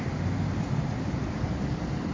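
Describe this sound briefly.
Street traffic noise: a steady low rumble of vehicle engines.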